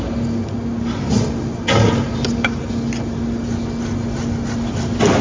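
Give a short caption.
Kitchen handling noises as salsa bandera (pico de gallo) is added to a taco: three brief scrapes and knocks spread through the stretch, over a steady low hum.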